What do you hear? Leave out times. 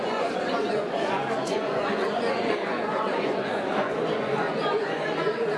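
Many people talking at once: the steady chatter of a seated crowd of guests, with no single voice standing out.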